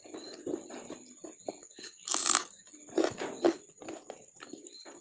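Close-up chewing and wet mouth smacks of someone eating a mouthful of rice and meat, with a short hissing burst about two seconds in and two louder smacks soon after.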